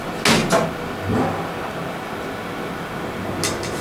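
Mechanical clicks inside a KONE elevator car as it gets under way: a sharp loud click about half a second in, a second click right after, a softer thump a moment later, then two faint clicks near the end, over a steady low hum.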